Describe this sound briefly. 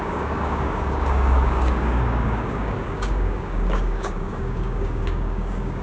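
Outdoor road traffic noise.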